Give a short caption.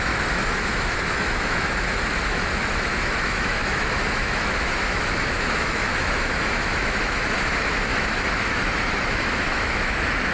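Floodwater rushing out of a dam's open spillway gates and churning down the river: a loud, steady rush of water.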